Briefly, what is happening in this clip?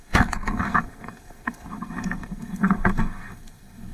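Band-powered speargun fired underwater at a king mackerel.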